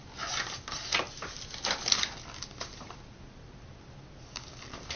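Paper rustling and crackling as the pages of a picture book are turned and handled, in a quick run of short rustles with a few fainter ones near the end.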